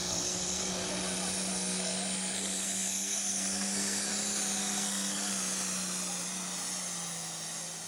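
Light pro stock pulling tractor's diesel engine running flat out under load as it drags the weight sled: a steady, loud drone with a high turbo whistle above it. Near the end the pitch drops slightly and the sound fades.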